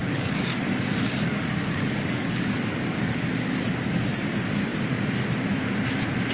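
Wooden knife rubbed back and forth against a gritty cinder block wall: steady dry scraping in quick repeated strokes as the block grinds the wood down and smooths its edge.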